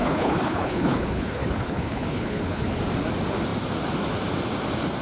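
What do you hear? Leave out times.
Mountain river waterfall pouring through a narrow rock gorge and over boulders.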